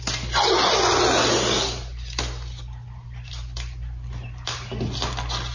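Blue painter's tape being pulled off its roll with a ripping hiss lasting about a second and a half, then faint clicks and rustles as the tape is pressed down along the baseboard.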